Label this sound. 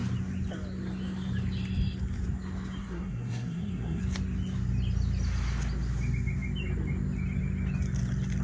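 bird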